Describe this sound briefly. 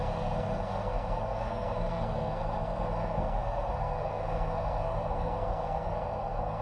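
Radio-controlled model aircraft's motor running steadily at flying power, heard from the onboard camera, with wind rushing over the airframe.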